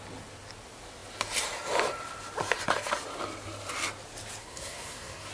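Handling noise as a stainless steel Seiko 5 watch on its fabric pillow is lifted out of its box: a cluster of sharp clicks and clinks with rubbing and rustling, over a steady low hum.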